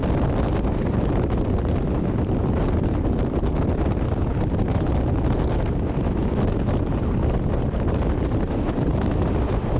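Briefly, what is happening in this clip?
Strong wind buffeting the microphone: a loud, steady low rumbling noise with no clear pitch.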